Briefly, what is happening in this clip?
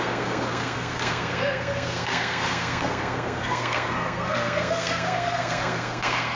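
Ice hockey game sounds: repeated sharp clacks of sticks on the puck and the puck hitting the boards, with voices calling out over a steady low arena hum.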